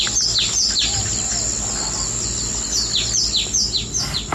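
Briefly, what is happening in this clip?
A small bird singing.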